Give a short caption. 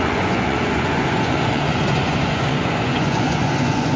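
Tracked rice combine harvester running close by: a loud, steady engine and threshing drone with a constant low hum and a higher whine.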